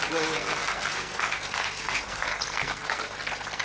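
Audience applauding a just-recited verse: many hands clapping steadily, with a man's voice trailing off in the first moment.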